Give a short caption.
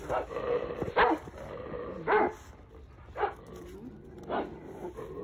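A dog barking.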